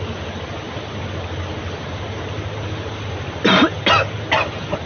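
A man coughing on cigarette smoke: four quick coughs in a row starting about three and a half seconds in, after a stretch of steady background noise.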